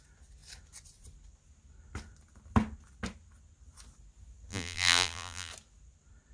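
Clear acrylic stamp block knocking lightly against a ink pad while the stamp is inked: a few light taps between two and three seconds in, the sharpest near three seconds, then a short papery rustle about five seconds in as it is handled over the paper.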